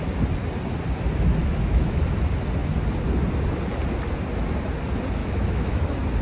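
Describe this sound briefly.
Steady low rushing noise of wind buffeting the microphone and fast river current.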